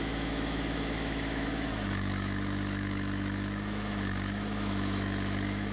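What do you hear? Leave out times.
Case 235 compact tractor's diesel engine running steadily while the tractor moves.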